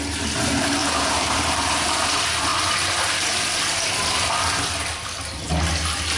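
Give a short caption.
Wall-hung toilet with a concealed cistern being flushed from its wall push-plate.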